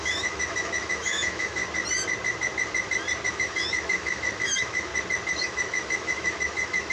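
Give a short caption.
Baby bird begging while being hand-fed: a steady, rapidly pulsing high call.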